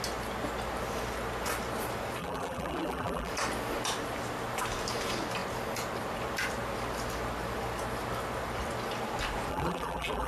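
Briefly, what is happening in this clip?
Eating sounds at close range: irregular wet clicks and smacks of the mouth while chewing and biting meat off a rib, over a steady low hum.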